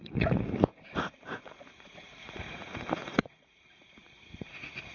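Water sloshing and knocking against a waterproof camera as it is handled in the water, loudest in the first second, then quieter scattered bumps and a single sharp click a little past the middle.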